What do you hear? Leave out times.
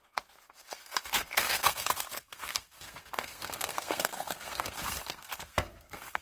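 A brown kraft-paper mailer envelope being torn open by hand: crackling rips and crinkling paper, with a few sharp snaps.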